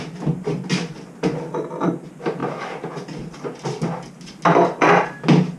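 Household objects being handled: scattered knocks, clinks and rubbing, with a few louder clatters about four and a half seconds in.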